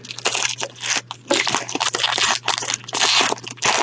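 Foil wrapper of a football trading-card pack and the plastic around the cards crinkling and tearing as gloved hands peel the pack open and pull the cards out, in short irregular rustles, the loudest about one and a half seconds in and again near the end. A faint steady low hum sits underneath.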